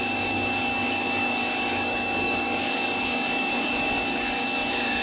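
Pressure washer running with a steady motor whine over the hiss of its spray. It cuts in and cuts off abruptly.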